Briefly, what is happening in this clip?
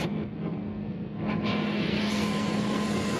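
Hydroelectric power station machinery running.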